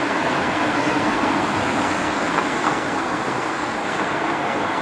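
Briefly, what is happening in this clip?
Airbus A321 airliner passing low overhead on landing approach, its twin turbofan engines making a steady rushing jet noise with a faint low hum.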